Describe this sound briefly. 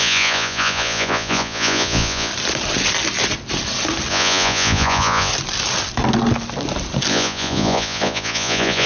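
Plastic cling wrap crinkling and tearing as it is pulled and stripped off a cardboard box: a continuous run of crackles and sharp snaps.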